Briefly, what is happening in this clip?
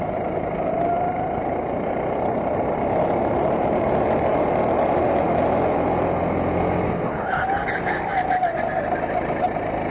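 Racing kart engine heard close up from the kart itself, running hard with its note wavering up and down through the laps.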